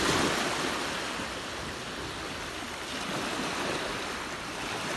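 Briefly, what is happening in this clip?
Small Black Sea waves breaking and washing up a sand-and-pebble beach.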